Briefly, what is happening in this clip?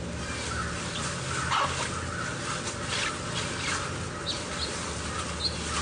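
Birds chirping, with short high calls scattered throughout over a faint steady low hum.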